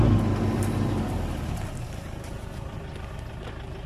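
Pickup truck engine pulling forward at low speed, loudest at the start and easing to a steady run after about a second.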